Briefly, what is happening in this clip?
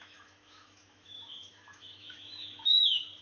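Male Javan grey-throated white-eye (opior jawa) singing in full voice.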